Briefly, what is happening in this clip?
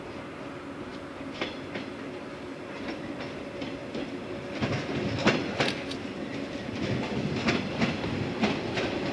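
JR 115-series electric multiple unit running past close by, its wheels clicking rhythmically over the rail joints.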